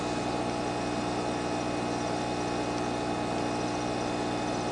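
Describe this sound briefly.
A steady hum of several fixed tones over an even hiss, unchanging throughout.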